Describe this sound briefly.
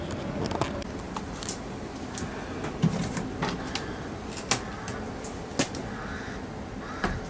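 Irregular light clicks and taps, about fifteen of them scattered unevenly, with a few soft scuffs over a faint steady hiss.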